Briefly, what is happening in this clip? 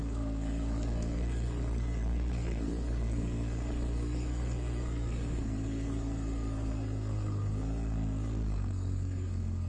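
Polaris RZR side-by-side's engine running loud, its pitch rising and falling repeatedly as the throttle is worked over rough trail.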